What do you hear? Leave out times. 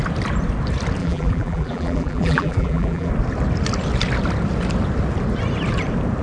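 Small ripples of a calm sea lapping at a sandy shoreline: irregular little splashes and trickles over a steady low rumble.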